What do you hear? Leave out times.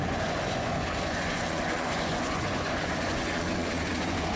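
Bell 505 Jet Ranger X helicopter's turboshaft engine and two-blade main rotor running steadily and loudly as it hovers close to the ground.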